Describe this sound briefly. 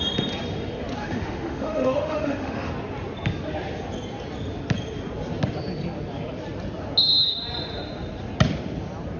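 Volleyball rally.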